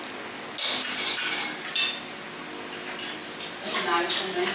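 Dishes and cutlery clinking: a few sharp metallic clinks with a short ring, starting about half a second in and spread over the next second or so.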